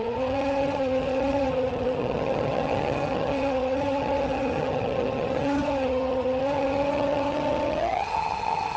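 Brushless motors and propellers of a Neato180 FPV quadcopter whining in flight, heard up close through its onboard camera. The pitch holds steady with small wobbles as the throttle shifts, then rises sharply near the end as the quad climbs.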